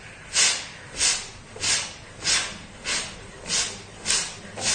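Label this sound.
punching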